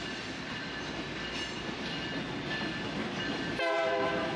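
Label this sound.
train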